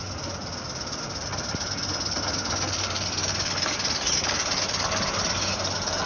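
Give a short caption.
Aster gauge 1 live-steam model of a Union Pacific FEF 4-8-4 running notched up (short cut-off, at speed) with a freight train, steam hissing as it approaches and passes, with the freight cars' wheels rolling on the track behind.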